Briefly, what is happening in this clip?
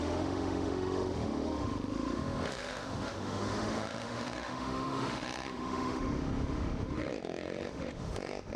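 Suzuki DR-Z400SM's carburetted single-cylinder four-stroke engine under way, its pitch rising and falling as the throttle is worked and gears change.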